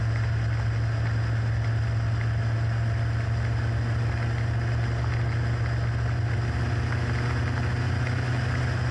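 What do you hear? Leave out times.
Westfield sports car's 1.8-litre Ford Zetec four-cylinder engine running under load at a steady cruise: a constant low engine drone. The pitch sags slightly over time.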